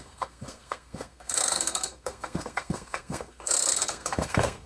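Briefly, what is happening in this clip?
Recoil starter of a Poulan Woodshark chainsaw being pulled over with its spark plug out, making ratcheting clicks throughout.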